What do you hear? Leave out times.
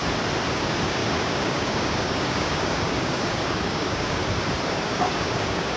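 Ocean surf washing steadily on a beach as an even rush of noise.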